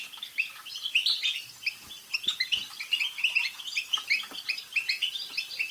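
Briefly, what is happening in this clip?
A group of European goldfinches twittering in a continuous, dense stream of rapid chirps and trills, with a few sharper, higher notes scattered through.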